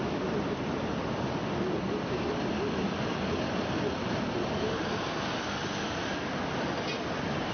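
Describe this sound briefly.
Steady, loud airport apron roar from aircraft and ground equipment.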